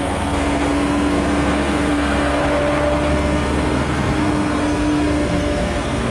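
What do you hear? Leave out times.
Heavy diesel dump truck engines running steadily.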